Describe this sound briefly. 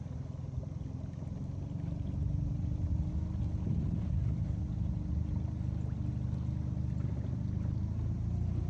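Small outboard motor on a tender running under way.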